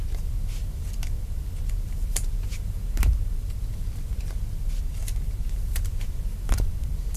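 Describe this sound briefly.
Glossy Topps Chrome baseball cards being flipped through by hand: irregular crisp snicks and clicks as each card slides off the stack, over a steady low hum.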